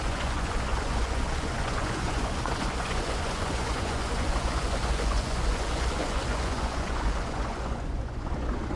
Ambience recording of a summer day in a city park near the fountain. Recorded with Sony PCM-D100.
województwo wielkopolskie, Polska, 19 July 2021, 15:10